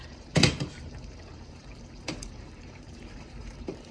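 Pot of beef stroganoff Hamburger Helper simmering on a stove as it is stirred. There is a sharp metal clatter about half a second in and lighter clinks later.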